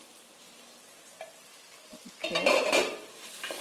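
Diced carrot, potato and onion frying in oil in a stainless steel pot just uncovered: a faint sizzle, then a loud scrape and clatter of a spoon stirring against the pot about two and a half seconds in. After that the sizzle grows louder.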